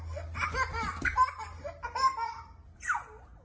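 A toddler laughing in a string of short giggles that fade out near the end, over a steady low hum.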